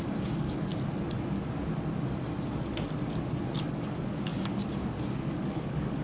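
Scissors snipping through paper in short, scattered cuts, over a steady low room hum.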